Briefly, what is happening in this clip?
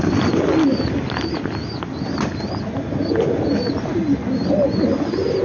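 Domestic pigeons cooing over one another.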